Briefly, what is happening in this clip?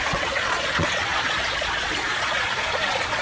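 A woodland stream running, a faint, steady rush of water, with a few soft clicks on top.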